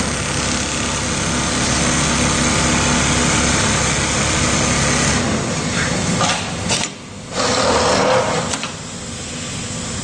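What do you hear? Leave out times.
Jooke computerised template sewing machine running steadily as it stitches shirt collars held in an acrylic template.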